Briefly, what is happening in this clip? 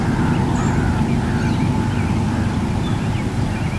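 Birds chirping and calling.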